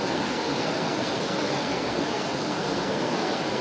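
Steady hiss of ocean surf, an even wash with no single wave standing out.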